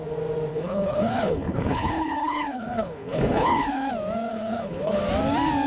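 FPV racing quadcopter's brushless motors and propellers whining, heard close from the onboard camera. The pitch keeps rising and falling with the throttle, with short drops and surges every second or two.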